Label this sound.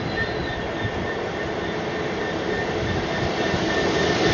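diesel locomotive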